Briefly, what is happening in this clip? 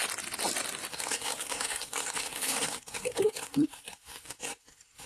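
Foil trading card pack wrapper being torn open and crinkled by hand.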